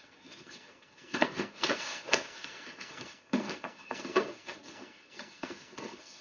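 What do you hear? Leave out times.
Cardboard box being opened by hand: the lid flap and cardboard sides scraping and rustling in irregular bursts.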